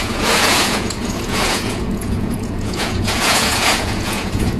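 A half lemon squeezed by hand over a tub of chopped raw fish and vegetables: juice squishing out and dripping, in several short bursts.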